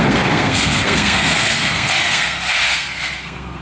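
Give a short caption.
Excavator's diesel engine running while bundles of steel reinforcing bars clank and rattle against each other and the truck bed as the bucket lifts them off a flatbed truck.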